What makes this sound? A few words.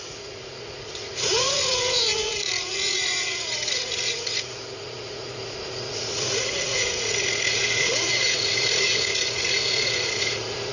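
air grinder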